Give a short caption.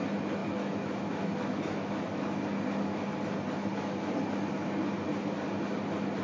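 Steady machine hum with a few sharp clinks of dishes and glassware.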